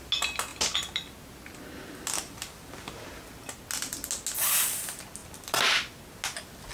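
Lighter used as a bottle opener, prying the crown cap off a glass bottle of carbonated cucumber drink. A few clicks of metal on glass, a short hiss, then a sharp pop as the cap comes off about six seconds in, followed by a couple of clinks.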